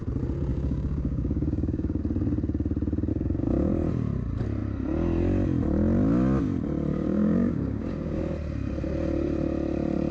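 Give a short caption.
Dirt bike engine running under the rider, heard close up from the bike.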